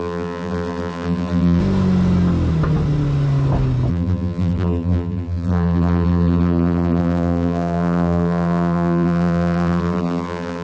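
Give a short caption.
Peugeot 106 race car's 1.4-litre four-cylinder engine, heard from inside the cabin under hard driving. The engine note climbs and drops sharply at gear changes.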